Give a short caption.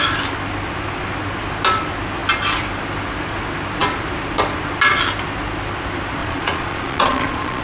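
A metal spatula scraping and knocking against a metal wok as it stirs chunks of chicken and pumpkin through a coconut-milk gravy.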